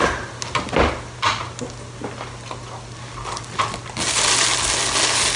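Used paper hamster bedding being scooped out of a plastic cage and dropped into a plastic grocery bag: a few soft knocks against the cage, then a steady rustling and crinkling from about four seconds in.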